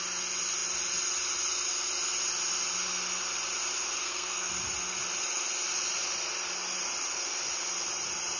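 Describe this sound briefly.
Pressure washer running steadily: its pump humming under the hiss of the high-pressure jet spraying grime off a canoe hull.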